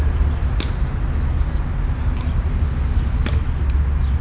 Athen, Palaio Faliro, Leof. Posidonos - beachball players
stereo beachball players at Leof. Posidonos
(Sony PCM D50, DPA4060)
Paleo Faliro, Greece, 6 April